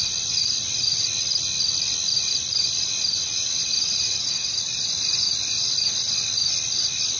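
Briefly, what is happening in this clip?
Insects chirping in a steady high-pitched chorus, several fast-pulsing trills at different pitches running together.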